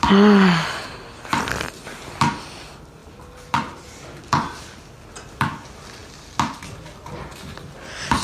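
A man's wordless vocal sound about half a second in, falling in pitch, and another short one near the end. Between them, scattered light clicks and rustling as the phone moves against his shirt.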